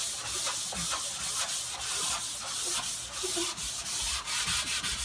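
Chalkboard being erased: faint, quick, repeated rubbing strokes across the board.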